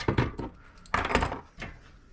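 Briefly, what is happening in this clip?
An aluminium mounting plate and hand tools being handled on a wooden workbench: scattered knocks, clinks and scrapes.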